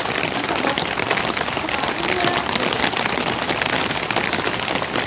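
Steady rain on a clear plastic umbrella held over the microphone: a constant hiss thick with small, quick drop ticks.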